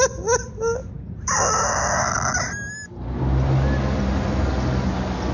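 A woman wailing and sobbing: several short, high, rising cries in the first second, then a longer strained cry. About three seconds in this gives way to the steady low rumble of street traffic.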